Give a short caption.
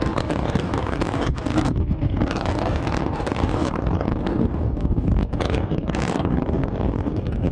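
Large fireworks display going off in a dense, continuous barrage of booming and crackling, heard from within a crowd.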